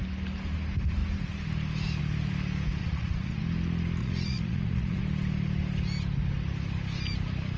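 A steady low engine hum, its pitch shifting a little about three seconds in, with four short high bird calls spread through it and a single knock about a second in.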